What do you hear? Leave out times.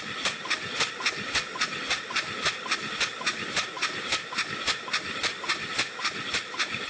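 Steam road locomotive under test steaming: steady steam hiss.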